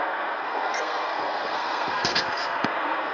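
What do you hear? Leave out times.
Shortwave radio hiss on 11810 kHz, with the distant BBC World Service signal faded down and barely heard under the noise.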